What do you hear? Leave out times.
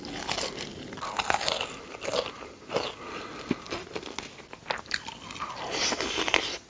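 Close-miked eating sounds.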